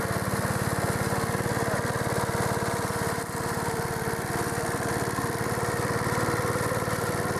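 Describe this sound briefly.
The Clinton motor of a 1952 AirCaps Sit'n Cut riding lawnmower running steadily while mowing grass, with an even engine note throughout.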